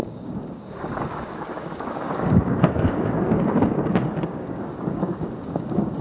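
Thunder rumbling from a severe thunderstorm, swelling about two seconds in and dropping away near the end, with short crackles through it.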